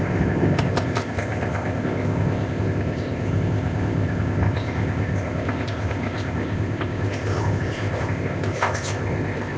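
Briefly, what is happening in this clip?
Bajaj Rex 500 mixer grinder motor running steadily at high speed.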